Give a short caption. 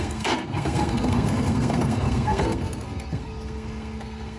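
Split-body rear-loader garbage truck running with a steady hum while its cart tippers lift and dump wheeled trash and recycling carts. Repeated bangs and rattles come from the carts and lids knocking against the hopper.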